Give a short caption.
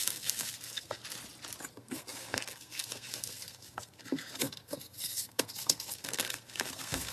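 Hands crushing and crumbling dried, powder-coated soap bars: a continuous run of irregular crisp crunches and crackles, with a few sharper snaps standing out.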